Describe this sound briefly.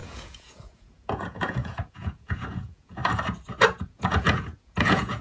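Monitor stand stem and base being handled and fitted together.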